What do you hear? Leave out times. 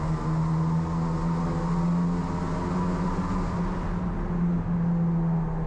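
Chevrolet Corsa GSI 1.6 16V engine and exhaust running at a steady pitch while the car cruises, heard from inside the cabin through a road tunnel, with tyre and road noise.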